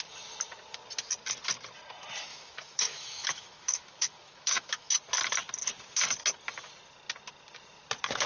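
Small metal flathead and pick tool clicking and scraping against the plastic retaining tabs of a 2009 Pontiac G8's power window switch as it is pried loose from the console trim plate. Many sharp, irregular clicks, with longer scraping rustles around the middle and again near the end.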